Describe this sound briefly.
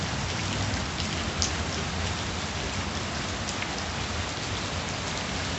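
Steady rain falling on wet grass, puddles and pavement, with now and then a single drop striking close by. A low, steady rumble runs underneath.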